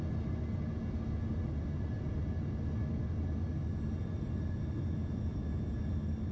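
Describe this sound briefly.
Steady cabin noise inside an Embraer ERJ-145 regional jet on approach: a loud low rumble of its rear-mounted turbofan engines and the airflow.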